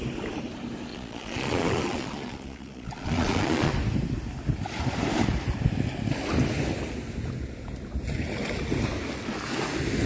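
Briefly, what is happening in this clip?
Small sea waves washing in the shallows with wind buffeting the microphone, swelling into louder surges several times.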